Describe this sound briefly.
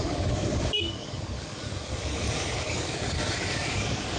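Busy street traffic with vehicle horns honking over running engines.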